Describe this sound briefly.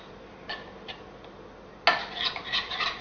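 Metal spoon stirring a thin milk mixture in a bowl, clinking and scraping rapidly against the bowl's sides.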